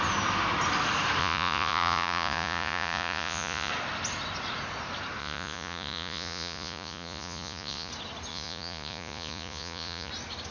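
Small birds chirping, many short high calls that fall in pitch, growing busier in the second half, over a steady outdoor background. A rushing noise fades away over the first few seconds.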